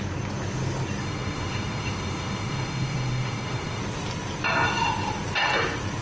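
Sliced onions sizzling faintly and steadily in oil in a wok, with two brief louder sounds about four and a half and five and a half seconds in.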